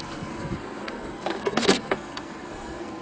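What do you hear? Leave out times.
Clicks, knocks and light rattles from a wooden case and its small metal latch clasps being handled, in several short clusters.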